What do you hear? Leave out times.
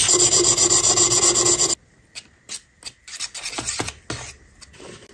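Hand scrubbing and sanding of an old sheet-metal oil can with an abrasive pad and sandpaper, in fast, even rubbing strokes.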